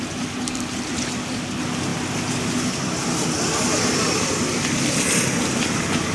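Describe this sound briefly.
Steady low drone of a boat's diesel engine carried across open water, holding one pitch.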